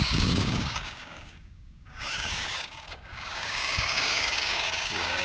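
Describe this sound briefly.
WPL D12 RC kei truck driving over rough exposed-aggregate concrete: its small electric motor and gears run while the plastic tyres grind and rattle over the pebbly surface.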